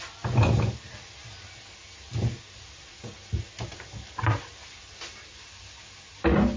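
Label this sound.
knife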